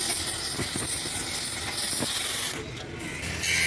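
Gas welding torch flame hissing steadily as it heats and welds a repair on a truck cylinder head, dropping away briefly about three seconds in.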